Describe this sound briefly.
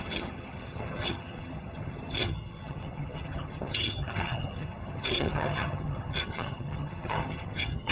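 Tableware clinking at a dinner table: a dozen or so light, irregular clicks and taps of utensils against plates and dishes.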